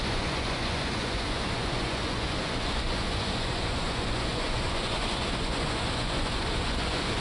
Sound of the waves, Very hot weather